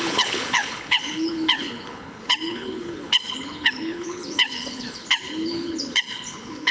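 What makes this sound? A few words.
goose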